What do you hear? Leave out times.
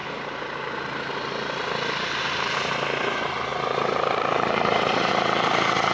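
Eurocopter EC135 T2+ twin-turbine helicopter flying overhead on approach to land, its rotor and engines heard steadily from the ground.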